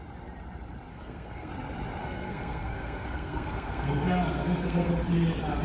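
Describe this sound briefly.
French fire-service two-tone siren sounding one lower note.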